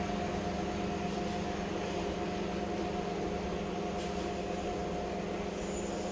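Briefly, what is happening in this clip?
JNR DD51 diesel-hydraulic locomotive's twin V12 diesel engines working at full power as it climbs toward a mountain pass, a steady drone heard from a distance that slowly fades.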